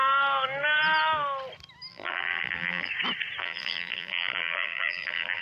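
A cat meowing: one drawn-out meow in two parts that rises and then falls. About two seconds in it gives way to a fast, chattering run of high, squawking sounds.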